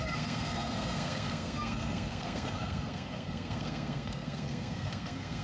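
Low rumble of a passenger-carrying miniature railway train running along its track behind the trees, easing off as it goes away, with a few short bird chirps.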